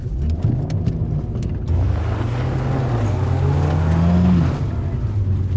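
Car engine accelerating: a short rise in pitch just after the start, then a steady climb for about three seconds that drops abruptly near the five-second mark, as at a gear change, and runs on at a lower, steadier note.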